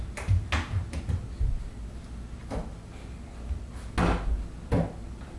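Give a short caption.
A toddler bumping and patting against a door and wall, heard as a string of irregular knocks and thumps.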